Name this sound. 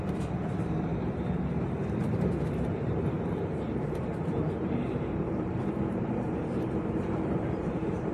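bus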